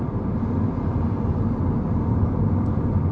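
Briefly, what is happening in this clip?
Car driving through town, heard from inside the cabin: a steady low rumble of engine and tyres on the road.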